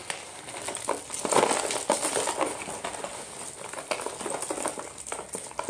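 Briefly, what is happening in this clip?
Hands stirring through a box of slate pencils.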